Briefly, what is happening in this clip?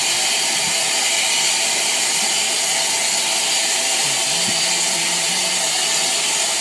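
Steam hissing steadily from the standing Bulleid Battle of Britain class locomotive.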